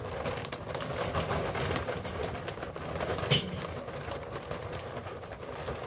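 Charcoal briquettes pouring from a sack into a metal chimney starter: a continuous clatter of small knocks and rattles, with one sharper, louder clack about three seconds in.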